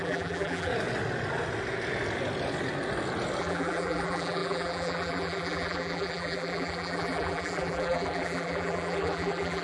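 Diesel engine sound from a sound-fitted model locomotive, running steadily at a low, even note.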